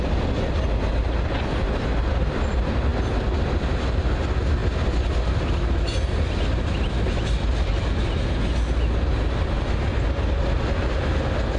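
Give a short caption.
Freight cars of a long mixed train rolling steadily past over a bridge: a constant heavy rumble of steel wheels on rail, with a few sharper clicks now and then.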